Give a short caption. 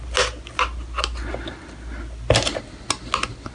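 Irregular sharp clicks, taps and short scrapes of a screwdriver and a flat metal tool prising at the clamped metal seam of an electric shower's copper boiler.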